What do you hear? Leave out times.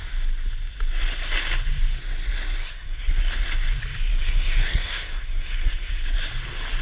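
Wind buffeting the action camera's microphone while riding downhill at speed, with the hiss and scrape of edges on packed snow swelling and fading with each turn.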